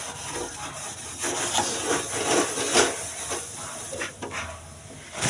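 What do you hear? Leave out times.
Hand scrubbing a stainless steel gas stove top with soapy water.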